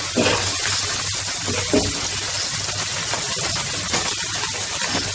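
Thick tomato-onion butter chicken gravy sizzling and simmering in butter in a pan, a steady hiss with a few light scrapes of a wooden spatula. The butter has begun to separate at the edges of the masala.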